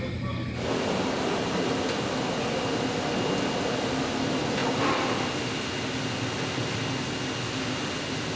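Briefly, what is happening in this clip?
Factory-hall ambience: a steady hiss of air-handling and machinery.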